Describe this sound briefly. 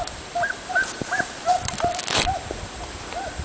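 Hunting hounds giving voice on the trail of a hare.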